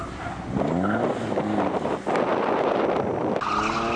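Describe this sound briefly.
Cars being driven hard through tight track corners.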